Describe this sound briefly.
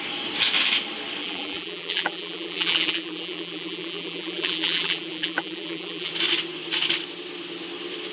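Cats eating wet food from ceramic bowls: repeated short bursts of chewing and licking, with a few light clinks against the bowls.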